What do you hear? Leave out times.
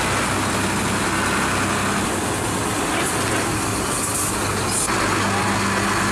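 Heavy diesel engine of a Sinotruk HOWO dump truck running steadily while its hydraulic hoist raises the loaded tipper bed.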